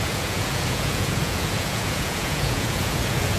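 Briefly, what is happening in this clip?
Steady rain falling on leafy garden shrubs and trees, an even hiss.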